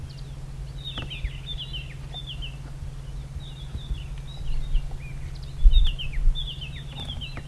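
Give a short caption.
Birds chirping over and over outdoors, in clusters of short, falling high notes, over a steady low hum.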